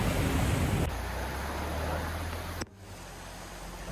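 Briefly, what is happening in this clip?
Rushing floodwater and heavy rain, a steady wash of noise, with cars driving through the deep water on the street. The noise shifts abruptly several times.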